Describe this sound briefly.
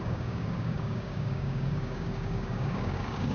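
Motorcycle engines, a 1990 Yamaha TZR250 two-stroke twin and a Kawasaki Ninja ZX-10R, running and revving as they pull away.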